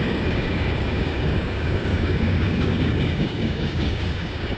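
Mauritanian iron-ore train's hopper wagons rolling past on the rails: a steady, loud, low rumble of the wheels and wagons.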